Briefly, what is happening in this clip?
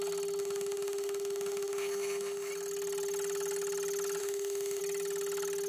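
AL960B mill-drill running with a slitting saw spinning in its spindle: a steady motor and gearbox whine.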